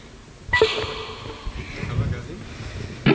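Two short, sharp breathy vocal sounds close to a handheld microphone, about half a second in and again near the end, with low stage room sound between.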